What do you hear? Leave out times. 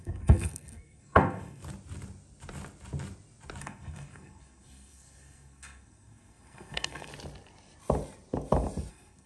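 Shelled walnut kernels crushed under a wooden rolling pin on a wooden cutting board.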